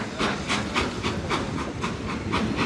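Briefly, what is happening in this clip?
BR Standard Class 9F 2-10-0 steam locomotive pulling away with a train.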